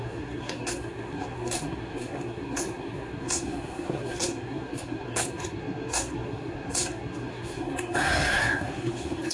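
A person gulping down a drink in small regular swallows, about one a second, then a single loud burp about eight seconds in, over a steady low hum.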